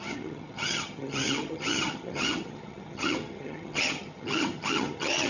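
Parkside PBSA 12 D2 12V cordless drill/driver driving a screw into wood on its lowest clutch setting, run in about a dozen short trigger bursts. The motor whine rises and falls with each burst, and the last few near the end are the loudest.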